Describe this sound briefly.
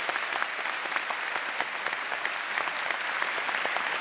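A large audience applauding, a steady dense clapping that follows the speaker's closing thanks.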